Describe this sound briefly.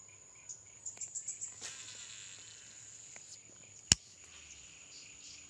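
Steady high-pitched trill of crickets, with a baitcasting reel being handled.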